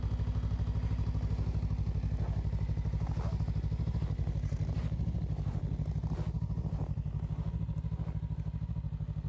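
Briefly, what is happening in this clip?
Rotax 600 ACE three-cylinder four-stroke engine of a 2021 Ski-Doo Tundra LT snowmobile idling steadily in deep cold, its engine pre-warmed with a block heater.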